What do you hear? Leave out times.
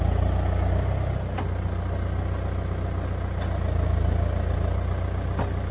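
A farm tractor's engine runs steadily while its front-end loader lifts silage over a feed wagon.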